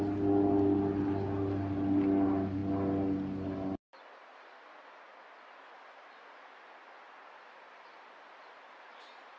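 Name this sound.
birds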